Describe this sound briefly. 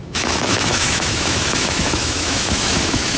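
Crushed walnut shell tumbling media pouring from a bag into the plastic bowl of a vibratory tumbler.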